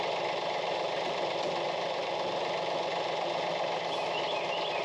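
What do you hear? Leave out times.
Branson 2515 compact tractor's diesel engine running steadily while the loader and boom pole hold a roof truss.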